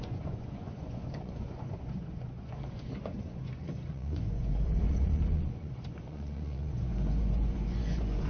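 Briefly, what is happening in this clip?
Desert brush scraping and scratching along the sides of a Class C motorhome ('desert pinstriping'), over the low rumble of the RV crawling in low gear across a rocky dirt track.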